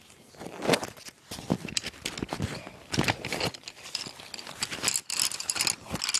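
Close handling noise: a clear plastic pencil pouch crinkling and colored pencils clicking against each other as they are worked out by hand, in irregular bursts of clicks and rustles, loudest about a second in and again through the middle.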